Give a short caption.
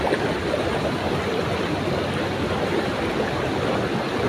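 Fast-flowing river rushing steadily, a constant churning of water over a shallow bed.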